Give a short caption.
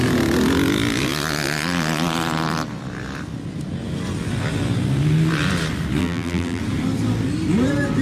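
Motocross dirt bike engines revving hard, the pitch rising and falling again and again as the riders open and close the throttle.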